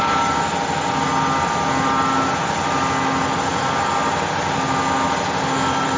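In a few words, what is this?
CNC machine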